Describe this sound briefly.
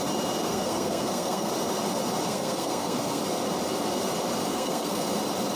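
Homemade gas turbine built from a Holset WH2D turbocharger.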